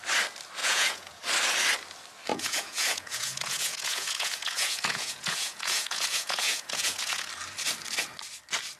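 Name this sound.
scraping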